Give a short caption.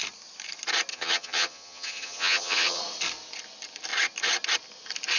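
Flat file rasping back and forth over the depth gauges (rakers) of a .325-pitch Stihl chainsaw chain clamped in a vise, through a depth-gauge tool, in many short repeated strokes.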